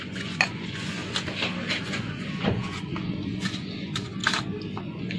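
Scattered light clicks and taps of kitchen handling on a counter, a dozen or so spread unevenly, over a steady low hum.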